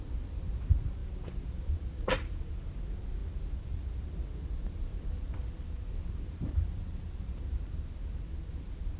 The cracking of ice on the river Shirshima.
Recorded on zoom h4n.
Треск льда на реке Ширшиме. Сильные морозы, лед трещит сам по себе. Запись шумновата, т.к. звук был тихий.